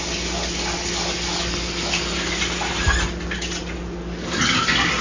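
Kitchen sink tap running water over raspberries being rinsed. The splashing drops off about three seconds in and comes back near the end.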